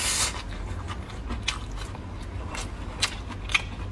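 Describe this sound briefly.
A person chewing and smacking on braised pork trotter and rice close to the microphone: a run of irregular short clicks and smacks over a low steady hum.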